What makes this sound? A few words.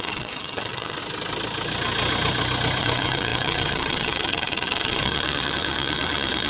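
tractor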